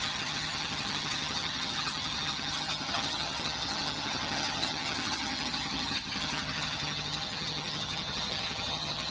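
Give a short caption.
Homemade table circular saw, belt-driven by a stationary engine, ripping a mahogany log lengthwise.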